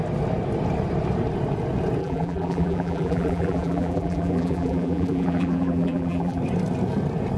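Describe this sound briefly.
Beaten egg frying in hot oil in a wok, with a light crackle of sizzling and scattered small ticks. Under it is a loud, steady low roar.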